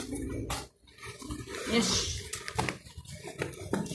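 Low, wordless voices, with a few sharp clicks.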